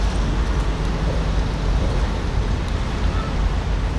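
Steady low rumble under an even hiss, with no separate events: the open-air ambience beside a large docked cruise ship.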